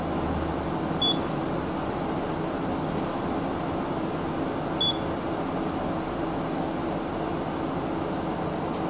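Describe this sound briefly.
Steady engine hum and road noise inside a city bus as it slows and comes to a stop.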